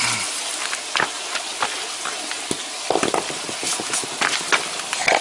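A short vocal grunt falling in pitch at the start, then scattered light knocks, scuffs and rustles, about half a dozen, as a person moves about and handles stones among garden grass.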